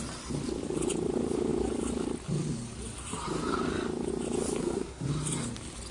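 Domestic cat purring in long stretches of about two seconds, broken by short pauses.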